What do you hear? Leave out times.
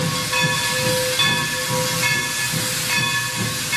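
New Hope & Ivyland No. 40, a Baldwin 2-8-0 steam locomotive, hissing loudly as it blows steam from its cylinders.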